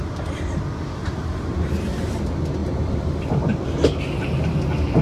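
Inside a moving electric passenger train: the steady low rumble of wheels on rails and the running gear at speed. A sharp click comes about four seconds in, and a brief louder thump near the end.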